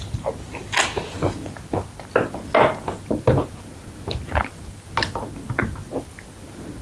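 A person chewing sweets close to the microphone, with irregular crunches and wet mouth clicks; the loudest crunch comes about two and a half seconds in.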